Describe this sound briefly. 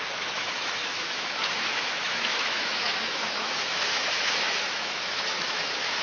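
Steady, even hiss of shoreline outdoor ambience, water-like, with no distinct events.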